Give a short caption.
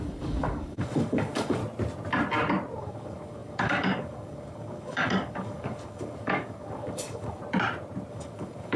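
Forged iron stocking hangers knocking and clacking against a wooden mantel as they are set in place and stockings are hung on them.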